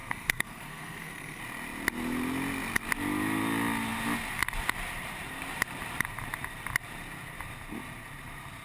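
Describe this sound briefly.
Beta 250RR two-stroke enduro motorcycle engine under way, revving up several times between steadier running, heard from a helmet camera. Frequent sharp knocks and rattles come from the bike riding over a rough dirt trail.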